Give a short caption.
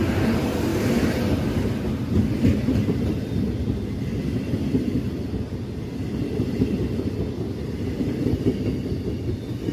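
A pair of E402B electric locomotives passing at speed through a station.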